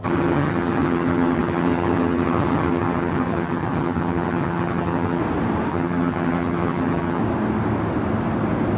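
Steady road-traffic rumble of cars and a city bus on a street beneath an elevated expressway, starting abruptly.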